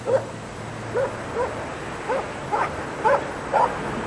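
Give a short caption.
A dog barking.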